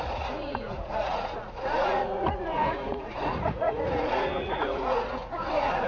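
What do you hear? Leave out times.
Two-man crosscut saw being pulled back and forth through a log, rasping in a steady rhythm of strokes, with children's voices calling over it.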